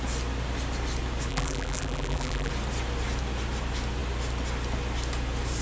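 Light, irregular scratching strokes of a stylus drawing on a Wacom pen tablet, over a steady low electrical hum.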